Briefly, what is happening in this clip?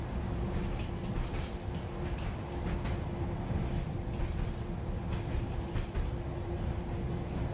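Tatra T4D tram and B4D trailer running along the rails, heard from inside through the rear window: a steady rumble and hum with irregular clacks of the wheels over the track.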